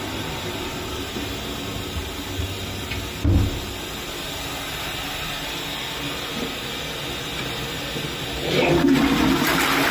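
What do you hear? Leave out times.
A toilet flushing.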